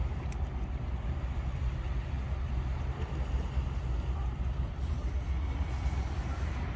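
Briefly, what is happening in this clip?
A steady low rumble, with no distinct knocks, calls or voices standing out.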